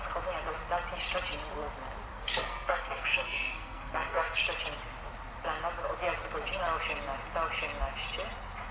Poznan, main train station, platform - announcements in the cold
delayed trains announcements. hum of a resting train engine in the distance
15 November 2012, ~18:00